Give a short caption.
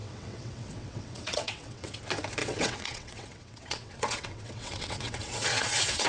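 Handling noise from a Stihl MS 193 chainsaw's plastic body being turned over and set down on a sheet-metal bench.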